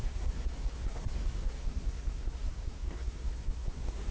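Steady, fluttering low rumble of background noise, with two faint short strokes about one and three seconds in.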